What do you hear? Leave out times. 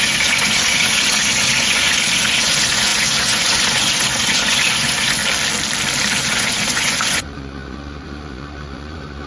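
Flour-dredged chicken pieces shallow-frying in oil: a steady sizzle with small pops.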